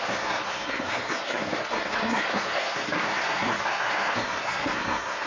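BNSF freight train's covered hopper cars rolling past a grade crossing: a steady rushing noise of steel wheels on rails, with no horn sounding. Heard through a security camera's microphone.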